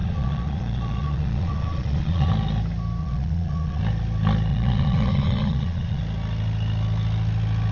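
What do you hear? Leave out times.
Bulldozer and dump truck diesel engines running steadily.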